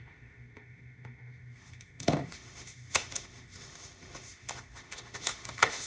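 Paper bills and binder pages being handled: rustling and crinkling with scattered small clicks, and a soft thump about two seconds in.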